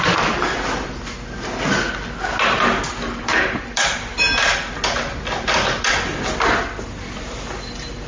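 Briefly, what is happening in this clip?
Scattered metal clicks, knocks and clinks from handling the unplugged tile bullnose machine's sliding tray and wheel guard.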